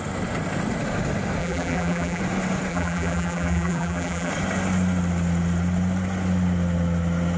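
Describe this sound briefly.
Kubota DC-70 PLUS rice combine harvester running as it cuts through the crop: a steady machine hum with a strong low engine drone.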